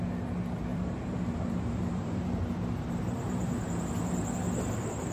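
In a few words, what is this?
traffic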